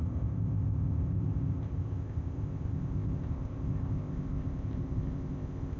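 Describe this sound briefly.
Car driving slowly along a concrete lane, heard from inside the cabin: a steady low rumble of engine and tyres with a faint steady hum.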